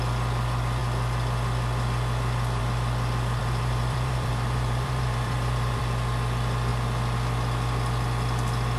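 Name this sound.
airbrush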